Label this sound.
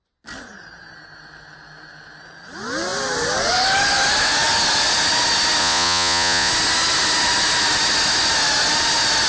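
motor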